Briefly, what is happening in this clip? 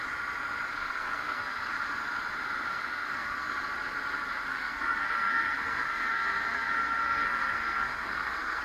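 Model train running along its track.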